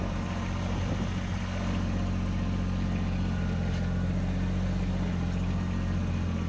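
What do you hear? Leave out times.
Kubota BX25 compact tractor's three-cylinder diesel engine running steadily close by while its front loader carries and lowers a heavy wooden beam.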